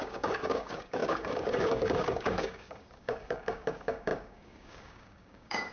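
A metal ladle stirring a muddy mix of soil and distilled water in a large plastic jug, with the liquid sloshing. About two and a half seconds in comes a quick run of knocks, about five a second. This is the mixing of a soil sample, one cup of soil to five of water, in preparation for a soil test.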